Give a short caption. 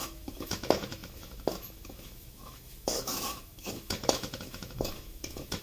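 Metal spatula scraping and clinking against a kadhai in irregular strokes while cashew and almond pieces are stirred as they fry in ghee.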